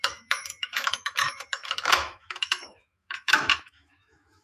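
Metal keys clicking and jangling on their ring as a key is worked in a drawer lock, then a louder rattle about three and a half seconds in as the drawer is pulled open.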